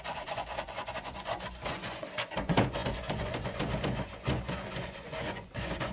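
Red Scotch-Brite pad rubbed by hand over a Fox-body Mustang plastic interior trim panel: a rapid, rasping scuff of many short strokes with a brief pause near the end. The panel is being scuffed as prep for paint.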